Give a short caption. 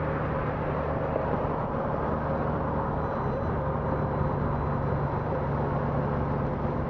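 Honda Gold Wing motorcycle engine running at a steady cruise over road noise.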